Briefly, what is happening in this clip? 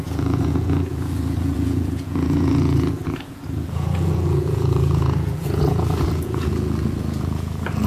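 A kitten purring steadily, with soft licking sounds now and then as it washes its paw.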